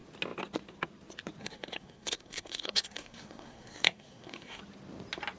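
Screw cap of a small plastic Nestlé Pure Life water bottle being twisted open: a run of small, irregular plastic clicks and crackles as the cap turns, with one sharper click about three and a half seconds in.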